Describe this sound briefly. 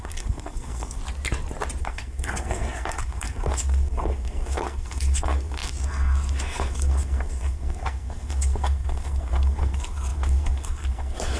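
Close-miked eating sounds: biting and chewing saucy chicken and fried rice, with many sharp wet smacks and crunches scattered irregularly, over a steady low hum.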